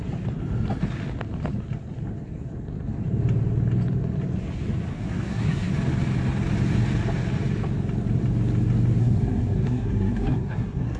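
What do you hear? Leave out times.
Toyota FJ Cruiser's V6 engine running at low speed on a rough dirt trail, heard from inside the cab, with scattered knocks and rattles as the truck bumps along. The engine swells louder a few times as it pulls through the ruts.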